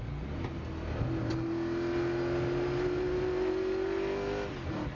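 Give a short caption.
Ford GT40's V8 racing engine heard from the cockpit at racing speed, rising in pitch as it accelerates.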